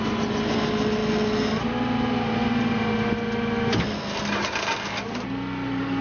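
Flatbed tow truck's PTO-driven hydraulic pump whining under load over the running engine as the control lever tilts the bed. The pitch steps up slightly a couple of times, and there is a short stretch of clatter about three and a half seconds in.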